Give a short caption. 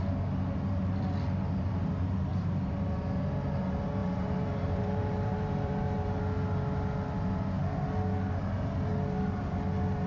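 Diesel engine of a compact earthmoving machine running steadily under load while working, with a steady whine over the engine note.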